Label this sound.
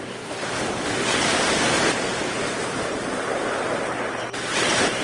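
wind and surf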